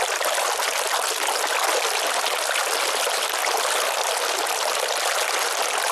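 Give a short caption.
Small stream of water running and trickling steadily into a pond.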